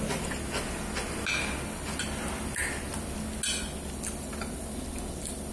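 Close-miked eating sounds of a person chewing, with a series of sharp clicks and crunches, the loudest about one and a half, three and nearly three and a half seconds in.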